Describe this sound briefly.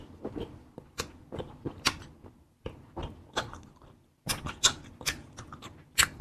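Close-miked mouth sounds of eating a fruit-filled wax candy: biting and wet chewing in scattered short clicks and crackles, with brief quiet pauses.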